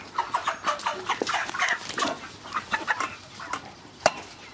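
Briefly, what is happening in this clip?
A flock of Ross 308 broiler chickens clucking and calling in short, irregular notes, with scuffling as birds are handled.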